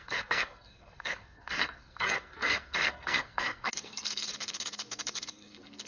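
Aerosol spray paint can giving about a dozen short hissing squirts of touch-up paint, then a fast rattle for about a second and a half.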